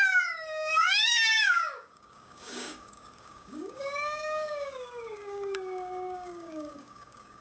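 Cat yowling in a standoff with a bobcat through a glass door: one loud, drawn-out yowl that wavers up and down in pitch, then a short noisy burst, then a second, quieter yowl that slowly falls in pitch.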